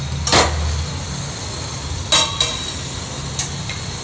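Steel idli plate lifted out of the steamer with iron tongs and set down on the counter: a sharp metal clank about half a second in, another about two seconds in, and two lighter clinks near the end, over a steady low hum.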